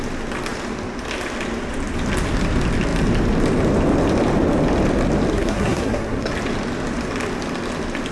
Dinant, Belgium - Charlemagne bridge
Inside the Charlemagne bridge, sound of the water collected in strange curved tubes. Water is flowing irregularly.